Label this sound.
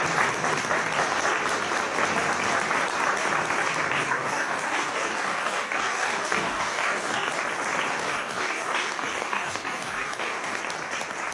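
applause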